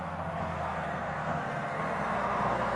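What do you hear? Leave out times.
A Ram 2500 heavy-duty pickup's engine and tyres under way on the road, a steady engine hum.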